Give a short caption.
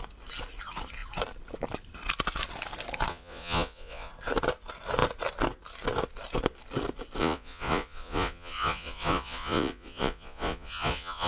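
Hard frozen ice being bitten and chewed: a dense, continuous run of sharp crunches and cracks as the brittle block breaks between the teeth.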